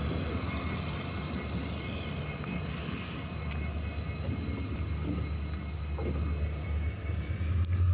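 WDG4D diesel-electric locomotive's EMD 710 two-stroke V16 engine running close by. It makes a steady low drone with a high whine above it. Near the end the drone grows louder and the whine rises in pitch as the engine speeds up.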